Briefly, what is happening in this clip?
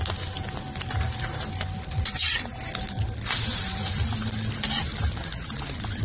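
Egg frying on a flat iron tawa under a paratha, sizzling, with a metal spatula clicking and scraping on the pan.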